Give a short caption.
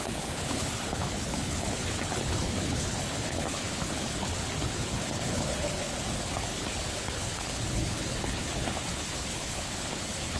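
Heavy downpour: rain falling steadily, with many sharp ticks of nearby drops striking.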